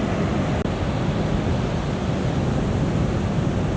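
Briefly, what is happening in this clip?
Ocean waves breaking in the surf: a steady rush of white water with no single crash standing out. Its tone shifts suddenly a few times.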